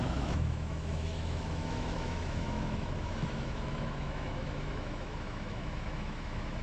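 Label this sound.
fire engine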